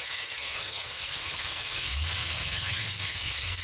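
Parkside PWS 125 E4 angle grinder with a grinding disc grinding a V joint into steel: a steady grinding hiss with high whining tones. The whine fades about a second in, a low hum comes in about two seconds in, and the whine returns near the end.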